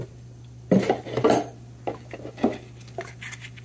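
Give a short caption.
A heavy glass ink bottle handled against its cardboard box: scattered light taps and scrapes of glass and card.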